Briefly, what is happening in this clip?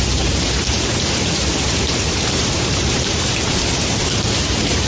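Steady rain falling, with fine drop patter throughout.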